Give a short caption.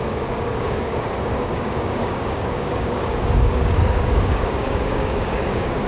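Honeybees humming steadily at close range around a hive entrance.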